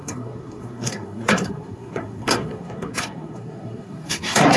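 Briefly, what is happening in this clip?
Scattered clicks and knocks of tools and metal parts being handled on an air-conditioner outdoor unit, over a steady low hum.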